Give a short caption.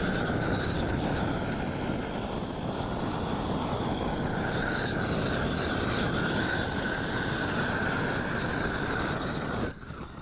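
Propane roofing torch turned up to full flame, a steady rushing noise with a high whistling tone, heating the bitumen edge of a torch-down patch so it melts and seals.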